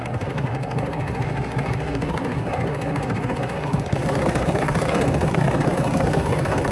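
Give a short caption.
Husqvarna Huskylock 936 serger sewing a chain stitch.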